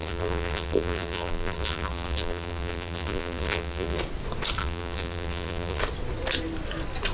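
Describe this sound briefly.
A person chewing and biting while eating rice and chicken curry by hand: a dense run of short wet clicks from the mouth.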